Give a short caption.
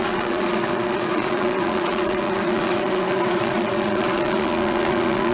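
Vertical slow masticating juicer running with a steady hum as carrot sticks are fed into its hopper and crushed by the auger.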